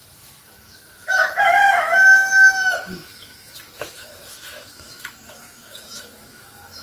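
A rooster crows once, a call of about two seconds that holds a steady pitch and drops off at the end.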